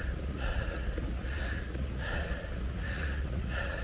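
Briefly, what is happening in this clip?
A cyclist breathing hard in a quick, even rhythm while pedalling up a climb, over a steady low rumble of wind and tyres on the road.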